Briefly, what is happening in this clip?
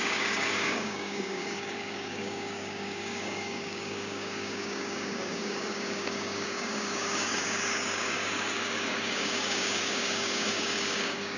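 Hot air rework gun blowing steadily on a laptop motherboard to melt solder while a replacement capacitor is fitted.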